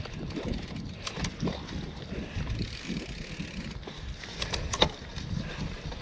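Mountain bike ridden over a forest trail: a steady low rumble of tyres on the ground, with irregular rattling and sharp clicks from the bike's drivetrain and frame, the clearest around four and a half seconds in.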